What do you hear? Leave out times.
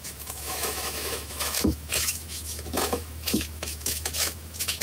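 Adhesive mesh silkscreen stencil being slowly peeled off a painted sign: faint rustling and crackling as it lifts from the surface, with a few soft clicks.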